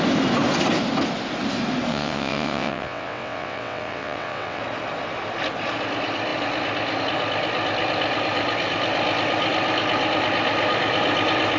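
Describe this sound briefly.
Narrow-gauge diesel locomotive hauling a coach past at close range, its wheels clicking quickly over the rail joints.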